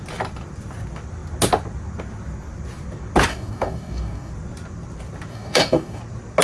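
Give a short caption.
Plastic side fairing panel of a Yamaha R7 being pulled loose by hand, giving a series of sharp plastic clicks and snaps as its tabs and clips come free.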